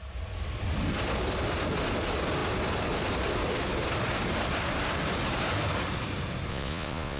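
E5-series Shinkansen bullet train passing close by at high speed: a loud rush of air and rail noise that swells about a second in, holds for about five seconds, then eases off near the end.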